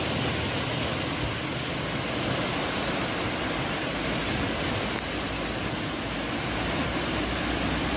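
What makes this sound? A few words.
noise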